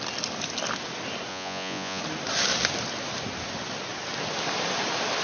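Soup boiling hard in a clay pot over a wood fire: a steady bubbling hiss with scattered crackles, and a brief louder rush of noise about two and a half seconds in as a wooden ladle stirs the broth.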